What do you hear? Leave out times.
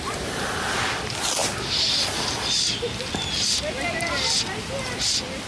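Fly line being stripped in by hand in short pulls.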